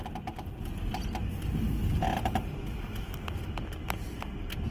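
Inside a slowly rolling truck's cab: steady low rumble from the truck, with scattered creaks and clicks from the cab and a brief squeak about two seconds in.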